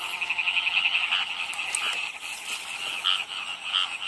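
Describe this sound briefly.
A dense chorus of many paddy-field frogs calling together after heavy rain: a steady, pulsing trill.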